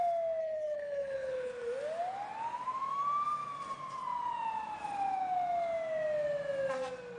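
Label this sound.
fire truck siren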